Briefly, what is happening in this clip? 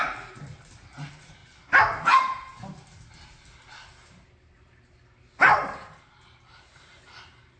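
Japanese Chin dogs barking at each other while play-fighting.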